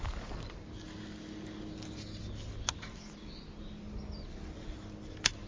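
A steady low motor hum from a distant engine, with faint bird chirps about midway and two sharp clicks, the louder one near the end.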